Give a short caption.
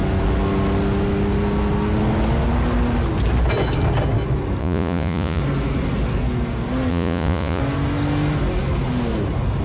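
BMW E36 320i's 2.0-litre straight-six engine and exhaust, heard from inside the cabin.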